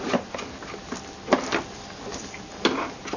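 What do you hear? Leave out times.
Plastic aftermarket headlight housing, wrapped in protective film, handled and pushed into place in the truck's front end: irregular light plastic clicks, knocks and crinkling.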